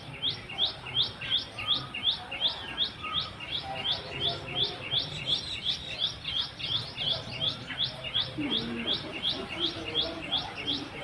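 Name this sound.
bird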